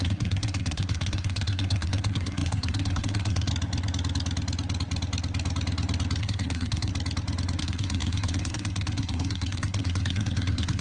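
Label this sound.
motorcycle engine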